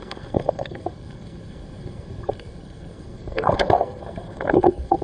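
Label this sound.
water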